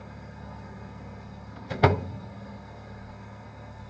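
2010 Bobcat S185 skid steer's Kubota four-cylinder diesel engine running steadily at low speed, with a sharp double clunk about two seconds in, the second one the loudest sound.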